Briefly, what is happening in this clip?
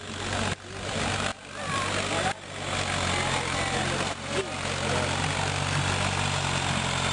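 A small tractor's engine running steadily as the tractor drives through mud.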